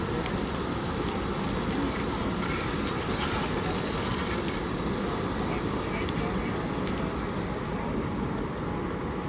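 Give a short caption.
Boat engine running at idle: a steady, even low rumble.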